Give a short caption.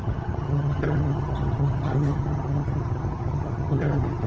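Onboard a JR East E233-0 series electric train running over jointed rail: a steady rumble of wheels on track.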